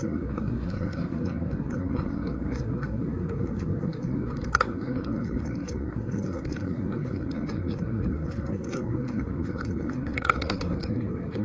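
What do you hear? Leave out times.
A cat crunching and chewing dry kibble, with a few sharper clicks standing out, over a steady low hum.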